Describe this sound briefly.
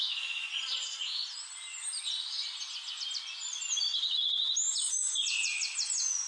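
Songbirds singing.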